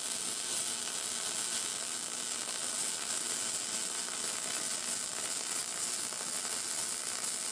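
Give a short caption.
Argon-shielded MIG welder laying a bead on steel angle.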